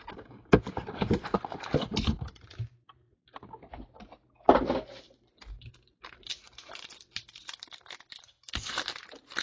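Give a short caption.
Trading-card packaging being torn open and handled: crackly tearing and crinkling of a box and pack wrapper, with cards tapped and shuffled in the hands. It comes in several bursts with short pauses between them.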